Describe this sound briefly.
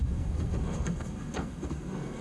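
Scattered light clicks and knocks of plastic trim being handled as a shifter bezel is worked down over an automatic transmission's shift lever, over a low steady rumble.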